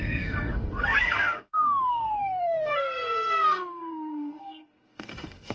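A cat meowing twice, the calls about three seconds apart. Between them comes a quick rising-and-falling whistle-like tone, then a long falling whistle-like glide that runs through the second meow. A patter of clicks and rustling follows near the end.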